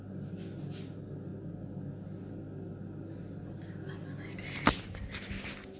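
A steady low hum, with a single sharp knock about four and a half seconds in followed by rustling as the phone is handled and swung around.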